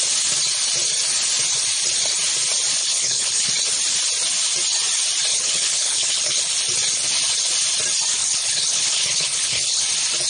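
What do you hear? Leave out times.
Sliced ridge gourd and green chillies frying in hot oil in a kadai.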